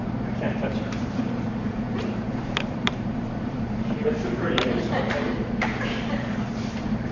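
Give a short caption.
Steady low hum of room tone with faint, indistinct voices.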